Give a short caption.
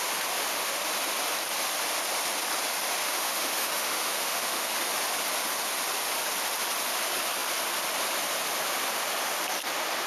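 River rapids rushing over marble boulders: a steady, unbroken rush of whitewater.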